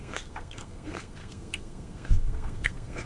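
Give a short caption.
Close-up mouth sounds of biting into and chewing a ripe apricot, with many short clicks throughout.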